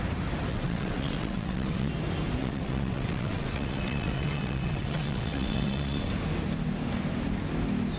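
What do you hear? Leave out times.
Small motor scooter engines idling with a steady low hum.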